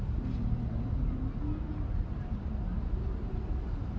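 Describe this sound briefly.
Road traffic on a street alongside: cars running and passing, a steady low rumble of engines and tyres.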